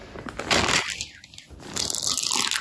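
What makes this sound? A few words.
plastic bag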